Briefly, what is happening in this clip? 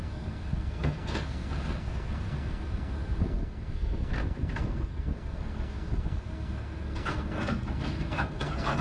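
Komatsu PC220LC track excavator's diesel engine running under load with a steady low rumble, its hydraulics giving a brief whine now and then as the boom and bucket move.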